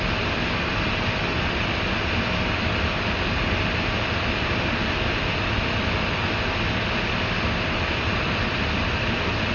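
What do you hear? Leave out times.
Steady background hiss with a faint constant hum.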